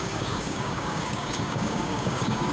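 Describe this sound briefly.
Hoofbeats of a ridden horse on the sand footing of a dressage arena: soft, irregular thuds with small clicks over a steady outdoor background.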